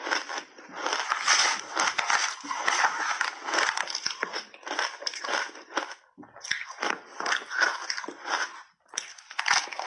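Crunching and chewing through big mouthfuls of shaved ice dusted with milk powder: dense, crackly bites that go on steadily, with short breaks about six and nine seconds in.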